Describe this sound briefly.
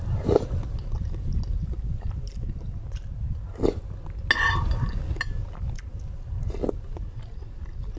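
Close-miked ASMR eating sounds: a metal spoon and fork clinking and scraping against a glass bowl of lontong sayur, with chewing in between.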